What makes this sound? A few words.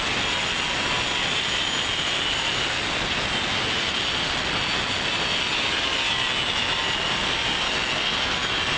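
power saw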